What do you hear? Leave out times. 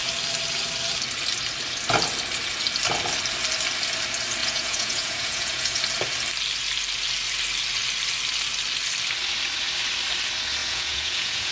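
Ground-beef meatballs frying in hot vegetable oil in a nonstick pan: a steady sizzle, with occasional clicks and scrapes from tongs turning them.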